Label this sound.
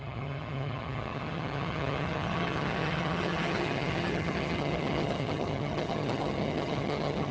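freight train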